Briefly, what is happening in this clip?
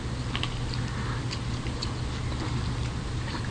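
Close-up chewing and biting of crisp fried moghlai paratha, with scattered soft crunches and small wet mouth clicks.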